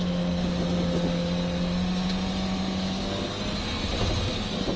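Volvo 940 rally car's engine pulling at steady revs under acceleration, heard from inside the cabin. Its note weakens about three and a half seconds in.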